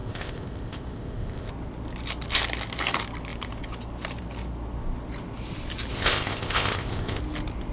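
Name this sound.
card pack wrapper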